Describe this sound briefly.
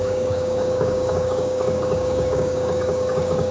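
A steady electrical hum on one tone, with faint soft ticks of a fingertip tapping a phone's touchscreen keyboard.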